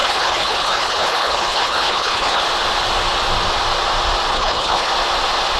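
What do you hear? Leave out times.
Handheld hot-air heat gun with a plastic-welding nozzle running steadily, melting HDPE welding rod into a seam. Its fan gives an even hiss over a constant motor hum.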